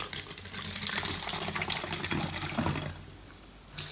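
Vinegar poured from a plastic bottle through a plastic funnel into an empty plastic bottle: a splashing, trickling pour that stops about three seconds in.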